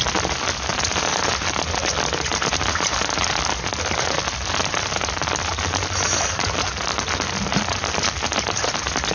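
Steady rain falling on shallow floodwater: a dense patter of drops, with many sharp ticks of drops landing close by.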